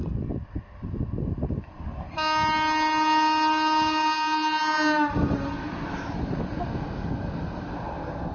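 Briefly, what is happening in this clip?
Train horn.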